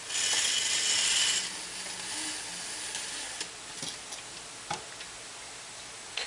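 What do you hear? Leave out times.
Horizontal window blinds being pulled up by their cord.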